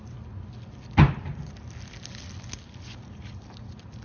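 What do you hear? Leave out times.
Hands stretching and squeezing glittery pearl slime, making sticky crackles and squelches.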